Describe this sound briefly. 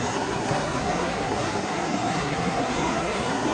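Machine-shop cutting noise: a gear-cutting machine's pinion-type cutter working the teeth of a steel helical gear under flowing cutting oil, a loud steady churning grind.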